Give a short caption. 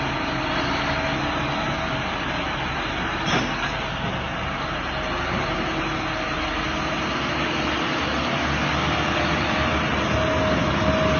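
Case IH articulated four-wheel-drive tractor's diesel engine running steadily under heavy load while towing a stuck tractor and planter.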